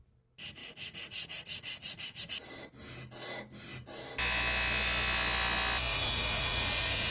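Fast back-and-forth rubbing strokes over wood, about five a second. About three and a half seconds in, a spinning bench wheel starts a loud, steady whir with a low hum, a small metal nut held against it.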